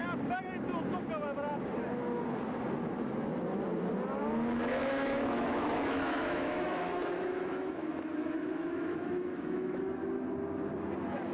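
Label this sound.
motorcycle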